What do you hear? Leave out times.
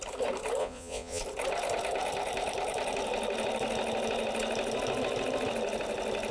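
Electric sewing machine sewing a straight stitch along the binding of a thick fabric-and-batting rug.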